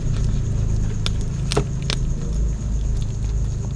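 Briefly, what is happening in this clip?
An adult cat and a kitten chewing and licking fish up close: wet smacking and crunching with scattered sharp clicks.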